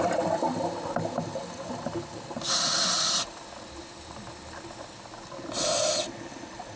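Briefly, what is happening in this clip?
Scuba diver breathing through a regulator underwater.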